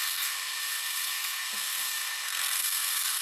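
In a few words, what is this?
wood cutting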